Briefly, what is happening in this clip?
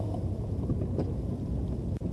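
Steady low rumble of a small fishing boat's engine, with wind on the microphone and a few light knocks.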